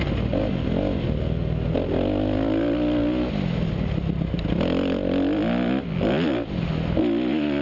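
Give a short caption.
250cc motocross bike engine revving hard and backing off again and again as it is ridden around the track, its pitch climbing and dropping through the gears, heard on board with a rush of wind and dirt noise.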